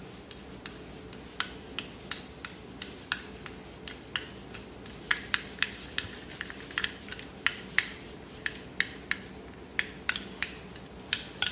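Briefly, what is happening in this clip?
Light clicks and taps of kitchen utensils against dishware.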